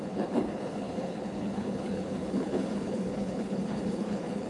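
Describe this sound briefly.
KiHa 40 series diesel railcar heard from inside the cabin: the engine running and the wheels rolling on the rails, with single rail-joint clicks that come further and further apart.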